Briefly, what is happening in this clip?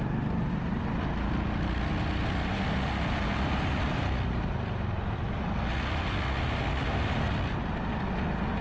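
Motorcycle riding through city traffic.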